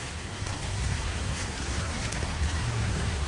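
Light rain falling: a steady hiss with a few faint drop ticks over a low rumble.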